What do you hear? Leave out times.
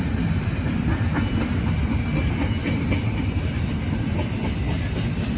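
CP freight train of empty flatcars rolling past with a steady low rumble.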